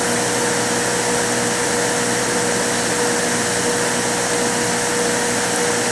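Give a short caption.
Steady electrical hum with a faint hiss, the room tone of a quiet church.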